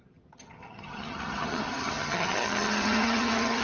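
Countertop blender puréeing cooked tomatoes with onion, chipotle peppers and garlic. The motor starts about half a second in, its whine rising in pitch as it spins up, then runs steadily at one pitch.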